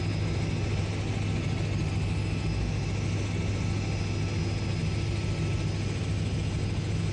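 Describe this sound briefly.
Helicopter in flight: a loud, steady drone of rotor and engine with a constant low hum.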